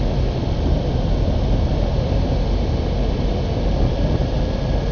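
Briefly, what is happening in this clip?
Vehicle rolling slowly along an asphalt strip.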